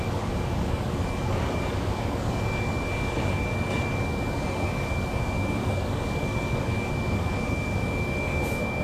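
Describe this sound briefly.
Confectionery production-line machinery running, with a steady high whine and scattered light clicks.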